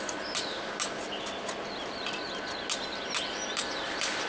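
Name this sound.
ambience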